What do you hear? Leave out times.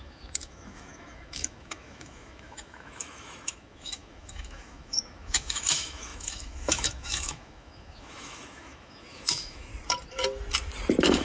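Safety wire pliers clicking and snapping as steel safety wire on an aircraft engine fitting is pinched, locked and twisted. The sharp metallic clicks are scattered.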